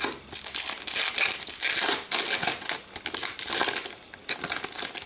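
Foil wrapper of an O-Pee-Chee hockey card pack crinkling and tearing as it is ripped open and the cards are slid out, dying down near the end.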